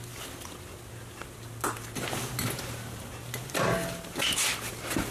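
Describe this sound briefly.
Scattered metallic clicks, clinks and knocks of new brake pads, their wear sensor and the front brake caliper of a Mercedes W204 being handled and fitted.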